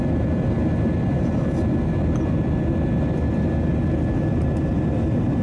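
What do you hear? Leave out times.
Steady jet engine and airflow noise in the passenger cabin of an Airbus A320 in flight: an even, low-pitched roar with a thin, steady high tone over it.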